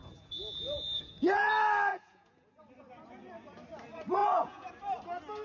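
A referee's whistle in two long, steady blasts in the first second or so, signalling the end of the match, followed by a man's loud shout and then scattered voices.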